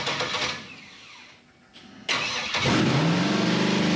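LS V8 swapped into an old Ford F-150, running with no bodywork or hood around it. It runs briefly and dies away within the first second, then about two seconds in it fires again and settles into a loud, steady high idle, which the owner puts down to a vacuum leak.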